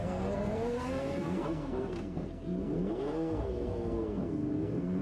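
Motorcycle engine being revved repeatedly on the throttle, its pitch swelling up and falling back several times. This is typical of the supercharged Kawasaki H2 inline-four used in these sprint bikes.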